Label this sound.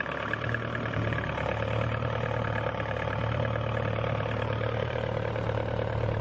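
diesel engine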